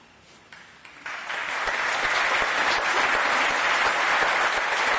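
Audience applauding, starting about a second in and swelling quickly to steady applause.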